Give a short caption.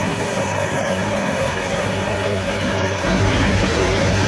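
Airliner engines at taxi power from an Airbus A321, mixed with the steady hum of other aircraft engines running on the airfield.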